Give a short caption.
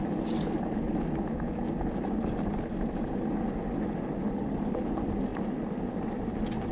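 Electric mountain bike rolling over a dirt forest track: steady tyre rumble and crunch with wind on the action camera's microphone, and occasional clicks and knocks from the bike over bumps.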